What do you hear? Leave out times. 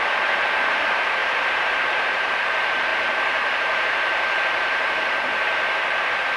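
Steady engine and cabin noise of a single-engine light aircraft heard through the headset intercom as it rolls along the runway.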